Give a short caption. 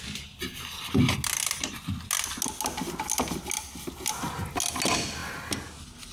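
Socket ratchet clicking in irregular short spurts as a 10 mm bolt is undone, with metallic clinks and scrapes of the socket on the bolt.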